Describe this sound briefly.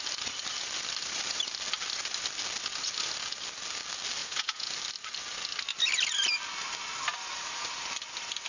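Fried rice with egg and corn sizzling and crackling in a hot frying pan while a wooden spatula stirs and scrapes it.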